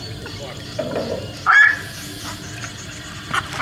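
A single short, loud bird call a little under two seconds in, over faint background bird chirps, with a few light clicks shortly before the end.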